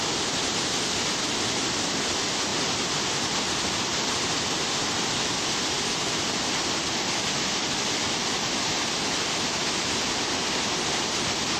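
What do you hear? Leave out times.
Loud, steady roar of whitewater on the Spokane River near flood stage, pouring over its falls.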